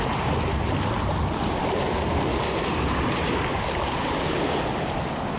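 Small waves washing and lapping against shoreline rocks, steady, with wind buffeting the microphone.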